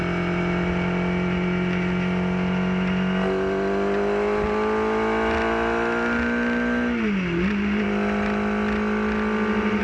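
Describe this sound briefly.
Motorcycle engine heard from on board while riding.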